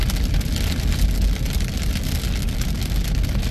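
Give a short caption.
Heavy rain beating on a truck's windshield and roof, heard from inside the cab, over the steady hum of the engine and tyres on a wet road.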